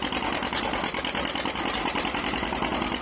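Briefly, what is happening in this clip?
1948 John Deere B's two-cylinder engine running hard under load as it pulls.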